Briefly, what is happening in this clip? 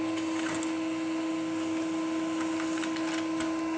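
HP Laser MFP 135wr laser printer printing a page.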